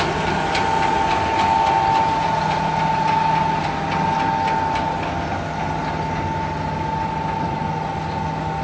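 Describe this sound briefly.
Toilet-tissue slitter-rewinder running: a steady high whine over a low hum.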